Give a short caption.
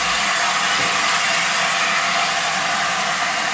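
Steam hissing steadily from an LNER A4 Pacific steam locomotive standing at the platform: one continuous hiss with no chuffing.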